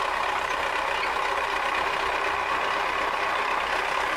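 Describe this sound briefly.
MTZ tractor diesel engine running steadily close by.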